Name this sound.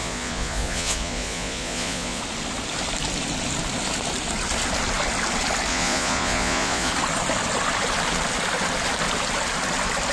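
stream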